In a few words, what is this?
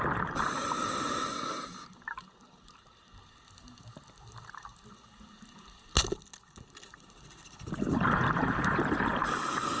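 air bubbles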